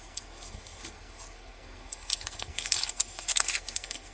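Thin clear plastic bag crinkling as a coin in its plastic capsule is handled inside it: faint, irregular crackles that grow busier about halfway through, with one louder crinkle near the end.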